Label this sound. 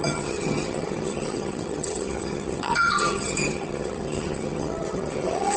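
plate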